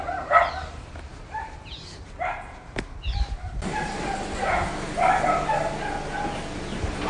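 Dogs barking: a few short barks with pauses between them.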